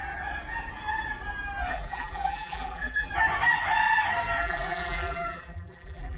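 A rooster crowing: two long crows one after the other, the second louder.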